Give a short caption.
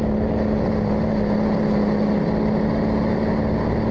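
MAN LE280B 4x4 truck's diesel engine running while the truck drives along.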